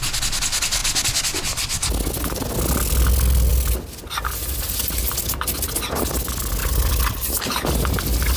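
Cloth rag rubbed briskly back and forth over the charred, blowtorch-scorched surface of a wooden bowl, scrubbing off the loose surface carbon. The strokes are quick and fast-paced, with a brief let-up about four seconds in.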